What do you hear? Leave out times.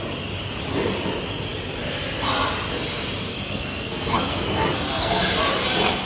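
Pigs penned in a barn calling and squealing.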